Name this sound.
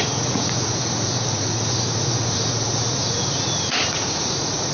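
air rifle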